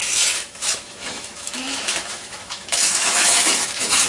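Gift wrapping paper rustling and crinkling as a present is unwrapped, in two spells: a short one at the start and a longer one about three seconds in.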